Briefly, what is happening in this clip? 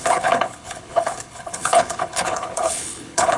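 Plastic action-figure parts clicking, rattling and scraping in irregular short bursts as the jointed figure and its armor pieces are handled and posed.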